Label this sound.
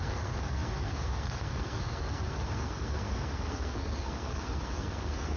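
insects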